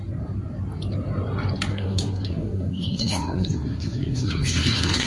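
Milk being poured from a plastic cup into a tin can set in ice, over a steady low hum. There are a few light ticks in the middle, and a hiss of pouring liquid in the last couple of seconds.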